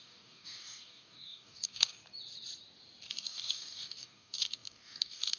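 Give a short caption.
Crinkly plastic chocolate-bar wrapper, a Snickers wrapper, handled and crumpled in the hands.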